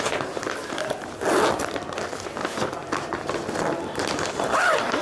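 Plastic packaging of a blanket crinkling and rustling as it is handled.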